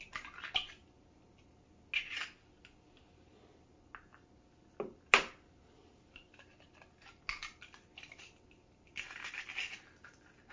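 Eggshells being cracked and broken: a string of short crackling cracks in small clusters, the sharpest and loudest about five seconds in.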